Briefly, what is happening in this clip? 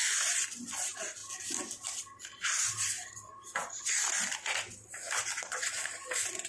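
Pages of a hardcover graphic novel being turned by hand one after another.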